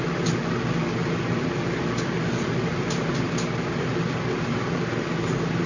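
Steady mechanical hum, even and unchanging, with a few short faint high clicks in the first half.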